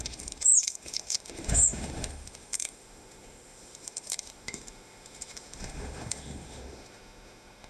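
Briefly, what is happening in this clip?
Birds at a feeder: scattered taps, scratches and rustles as a hawfinch and other small birds move on a glass and plastic feeding tray, with several short, very high chirps scattered through.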